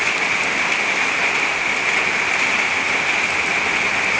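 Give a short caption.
Steady rain falling into a puddle, a dense patter of drops splashing on the water's surface.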